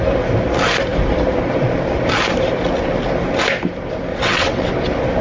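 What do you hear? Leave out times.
Kitchen knife slicing a head of cabbage into thin shreds on a plastic cutting board.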